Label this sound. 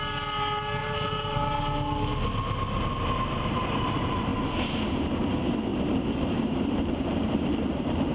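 freight train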